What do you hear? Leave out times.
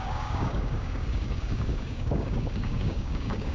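Wind on the camera microphone and rolling, rattling noise from an e-mountain bike ridden fast down a dirt forest trail.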